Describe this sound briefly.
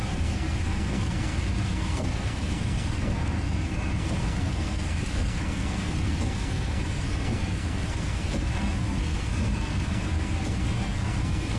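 Steady low rumble of an Intercity train running on the rails, heard from inside the driver's cab, with a few faint clicks.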